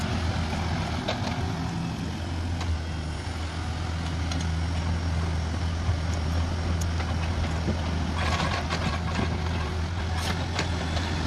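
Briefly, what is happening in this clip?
Diesel engine of compact construction equipment running steadily with a low hum.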